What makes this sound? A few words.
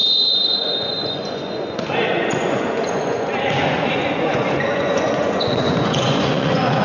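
referee whistle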